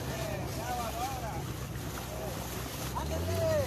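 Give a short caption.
Outboard motor of a long river canoe running steadily under way.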